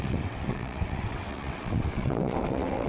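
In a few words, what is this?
wind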